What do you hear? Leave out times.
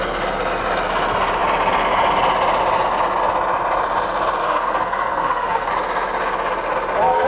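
Steam locomotive J1211 running past with its train: steady exhaust and running noise that grows louder as it nears.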